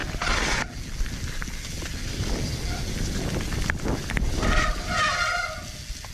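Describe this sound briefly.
Mountain bike descending a dirt trail, heard from the bike-mounted GoPro.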